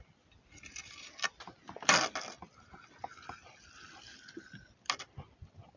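Light clicking of a spinning reel being wound as a hooked carp is played, with a short burst of rustling noise about one and a half seconds in.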